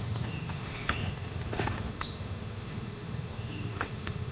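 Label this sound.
rooster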